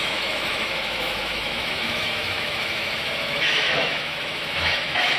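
Setra S 417 UL coach's diesel engine idling steadily, with a few short, sharper sounds near the end.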